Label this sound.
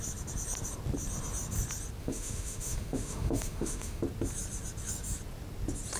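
stylus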